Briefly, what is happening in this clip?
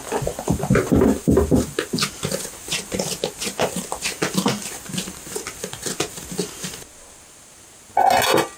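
Bread dough being handled in a wooden dough trough.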